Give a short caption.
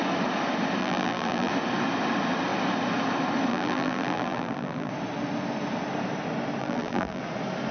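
Cat 320CL tracked excavator's diesel engine and hydraulics running under load as it digs with the bucket.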